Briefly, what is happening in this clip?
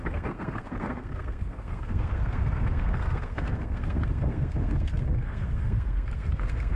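Wind buffeting the microphone and knobby mountain-bike tyres rolling over rocky dirt and loose gravel on a steep downhill run, with rattling and knocks from the bike over the rocks.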